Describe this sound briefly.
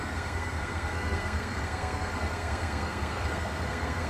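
Freight train led by two GP40 diesel locomotives approaching slowly, engines rumbling low and growing louder as it nears.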